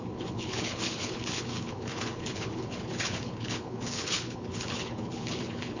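Bible pages being flipped through by hand, a run of quick, irregular paper rustles as the pages are leafed in search of a passage.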